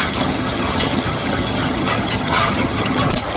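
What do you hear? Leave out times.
Dogs' claws clicking irregularly on a tiled floor as they trot up close, with a dog panting.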